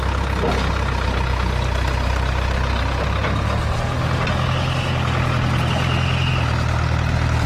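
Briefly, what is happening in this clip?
Tractor-loader-backhoe engine running as the front bucket pushes through dirt and scrap lumber, its note shifting several times as the machine works, with a few sharp knocks along the way.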